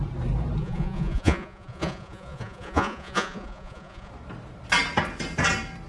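A low engine rumble that stops abruptly after about a second and a half. Then the rear barn doors of a Chevy Suburban are unlatched and swung open, with a series of sharp latch clicks and clunks and a quick cluster of metallic clacks with a slight ring about four and a half seconds in.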